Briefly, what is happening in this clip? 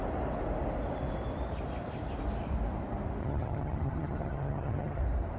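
Outdoor ambience: a steady distant rumble.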